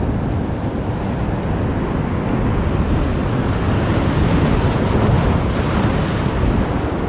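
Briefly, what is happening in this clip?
Ocean surf breaking and washing over rocks, a steady rushing, with wind on the microphone.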